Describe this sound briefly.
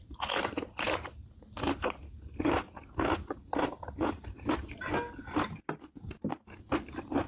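Mouth eating sounds: crunchy bites and steady chewing of food.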